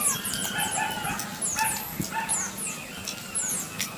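Animal calls: many quick high chirps falling in pitch, a few each second, over lower wavering whining cries, with a couple of sharp clicks near the end.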